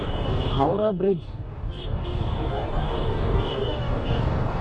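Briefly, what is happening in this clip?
Busy city road traffic: bus, car and motorcycle engines running close by in a steady rumble.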